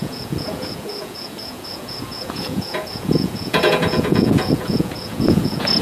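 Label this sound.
cricket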